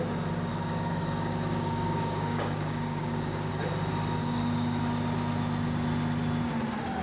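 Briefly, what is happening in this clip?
Komatsu D85EX-15 bulldozer's six-cylinder turbo diesel engine running steadily, heard from inside the cab.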